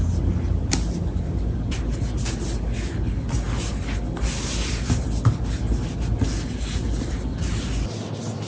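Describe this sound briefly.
Hands kneading and rolling tapioca-flour dough into a rope on a floured countertop: soft rubbing and scattered light taps over a steady low hum.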